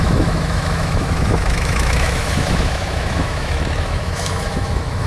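Antique farm tractor engines running at low speed: a steady low engine hum, with a few short knocks, as tractors pass close by.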